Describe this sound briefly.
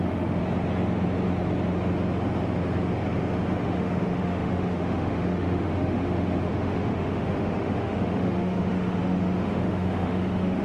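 Light aircraft's piston engine and propeller running steadily at a constant pitch, heard from inside the cabin.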